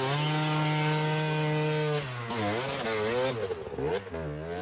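Dirt bike engine revved hard and held at high revs for about two seconds, then revved up and down repeatedly as the bike is driven through mud and water with the rear wheel spinning.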